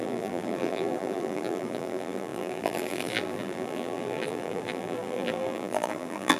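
Chopsticks handling panko-fried hanpen on a wooden plate: a few sharp clicks, the loudest near the end, over a steady low room hum.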